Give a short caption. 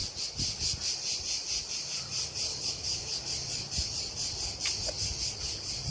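A chorus of cicadas: a high buzz that pulses rapidly and evenly.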